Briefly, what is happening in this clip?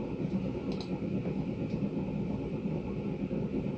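Berni Panama-copy ceiling fan running steadily with a low hum and noise from its worn bearings.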